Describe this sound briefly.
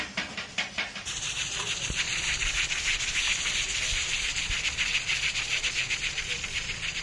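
Large pressure cooker venting steam through its weighted valve.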